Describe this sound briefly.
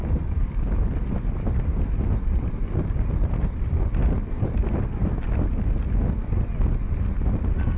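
Loud, steady wind rumble buffeting the microphone of a bike-mounted camera as the bicycle rides along the road.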